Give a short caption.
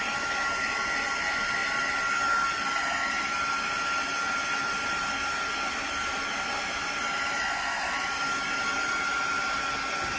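Handheld craft heat tool blowing steadily, a constant rush of air with a thin high whine, used to dry a napkin decoupaged onto paper.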